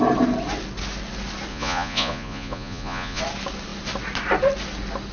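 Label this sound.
plastic bag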